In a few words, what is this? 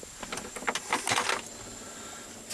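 combine engine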